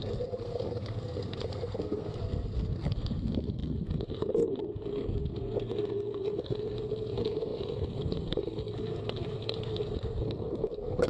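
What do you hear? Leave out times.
Underwater sound picked up by a camera in a waterproof housing.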